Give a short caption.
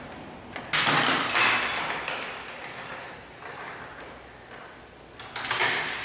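Plastic construction-kit Rube Goldberg machine running: a few sharp clicks.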